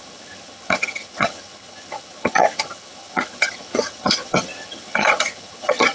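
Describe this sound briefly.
Mourning dove pecking at seed on a feeder table.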